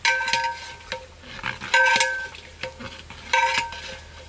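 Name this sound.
ladle and pot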